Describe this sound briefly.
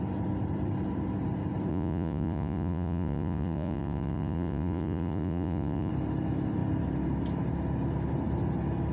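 Steady engine hum and tyre and road noise of a moving vehicle, heard from inside the cabin.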